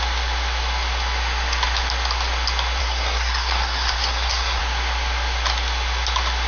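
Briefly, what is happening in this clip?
Typing on a computer keyboard: irregular light key clicks, a few at a time with short pauses, over a steady low hum.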